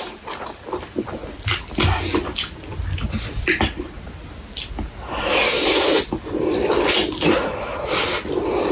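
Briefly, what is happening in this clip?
Close-up eating sounds: a person slurping and chewing spicy instant ramen noodles, with wet mouth clicks and a few longer noisy sucks and breaths.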